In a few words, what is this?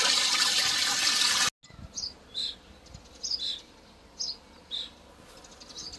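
water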